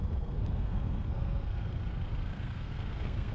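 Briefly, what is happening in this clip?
Wind rushing over a camera mounted outside a moving car, mixed with the car's steady road and engine noise.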